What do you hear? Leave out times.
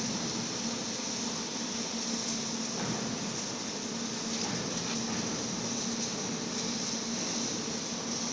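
Steady hum and hiss of workshop machinery, with a few sharp metallic clicks from the bevel plasma torch head being handled and adjusted.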